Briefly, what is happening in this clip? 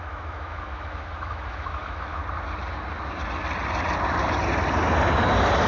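Class 46 diesel locomotive 46 055, with its Sulzer twelve-cylinder engine under load, hauls a parcels train up a steep 1-in-42 gradient.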